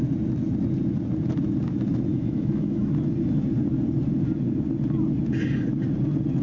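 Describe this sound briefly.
Boeing 767-300ER passenger cabin noise in flight: a steady, low engine and airflow roar that holds level throughout.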